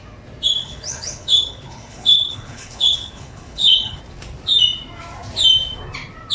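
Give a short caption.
Small caged finches chirping.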